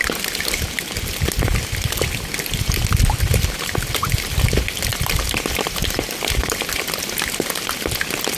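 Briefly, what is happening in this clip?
Rain falling, with many sharp, irregular drop impacts over a steady hiss.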